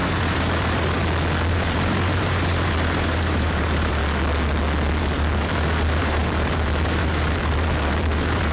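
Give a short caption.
Motor and propeller of a remote-control Cessna model in flight, picked up by the tiny onboard camera's microphone: a loud, overloaded drone with rushing wind.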